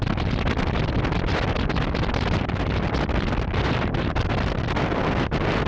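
Heavy wind buffeting the microphone while a small fishing boat runs across choppy, windblown water, with waves and spray hissing against the hull. Loud and steady, with an irregular flutter.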